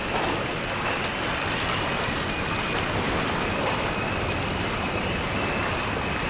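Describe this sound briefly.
Steady wash of wind and water noise, with a faint thin whine running through it.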